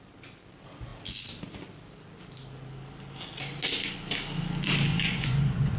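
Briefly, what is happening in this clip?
Packing tape being cut with a box cutter and peeled off a plastic-wrapped parcel.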